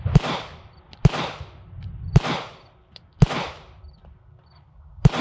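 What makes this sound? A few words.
pistol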